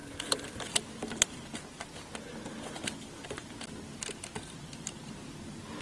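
Irregular light clicks and small metallic taps of fingers handling the ignition coil and its little fixing screw on a Renault 4's Ducellier distributor while the coil is being taken off.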